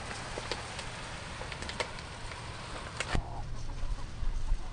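Chickens clucking. For the first three seconds or so, a steady hiss of feed pellets pouring from a sack into a metal trough; after that, wind rumbles on the microphone.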